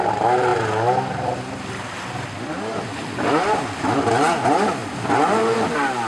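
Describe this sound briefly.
Ported Yamaha 701 two-stroke twin of a stand-up jet ski, revving hard and falling back again and again as the ski is thrown around. The sound breaks off and comes back abruptly a few times.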